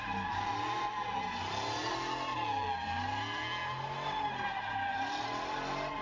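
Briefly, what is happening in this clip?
Pickup truck doing a smoky burnout in circles: a continuous tire screech that wavers slightly in pitch, over an engine held at high revs that rises and falls.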